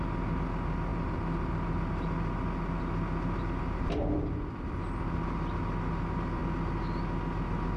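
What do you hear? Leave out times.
Case IH MX120 tractor's diesel engine idling steadily.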